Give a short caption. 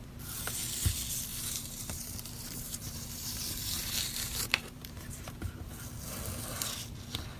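Masking tape being peeled off the paper border of a drawing.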